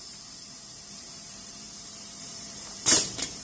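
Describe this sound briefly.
Pneumatic equipment of an automated wiring-harness robot cell working: scattered sharp clicks and short air hisses.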